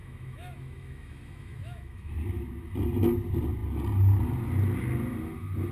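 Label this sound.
car engine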